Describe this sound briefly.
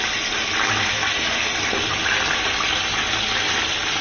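A steady rushing hiss at an even level, with a few faint knocks as pieces of mutton are laid into a steel pot.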